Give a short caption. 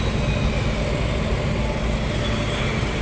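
Sany hydraulic excavator's diesel engine idling steadily.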